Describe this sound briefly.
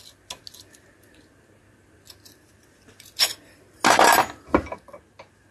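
Scattered metallic clinks and knocks from a bench vice and metal tools as a small piece of sheet metal is set in the vice jaws.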